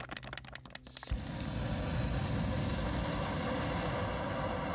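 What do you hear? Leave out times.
Water poured from a plastic bottle into a stainless steel pot, its pitch rising as the pot fills.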